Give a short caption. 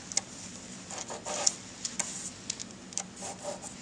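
Plastic strip compass drawing an arc on paper: faint scratches of the marking tip on the paper with scattered light plastic clicks and taps as the compass is turned and repositioned.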